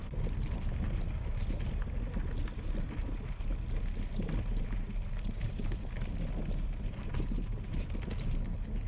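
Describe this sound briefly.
Bicycle tyres rolling over loose gravel, a continuous crunching rumble peppered with small clicks and rattles from the bike, with wind buffeting the handlebar camera's microphone.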